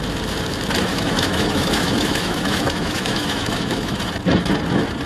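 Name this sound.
car on wet road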